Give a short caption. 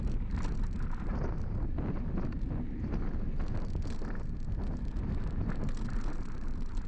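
Mountain bike rolling downhill on a rough dirt fire road: a steady rush of wind buffeting the camera microphone over tyre noise on gravel, with frequent rattles and clicks from the bike.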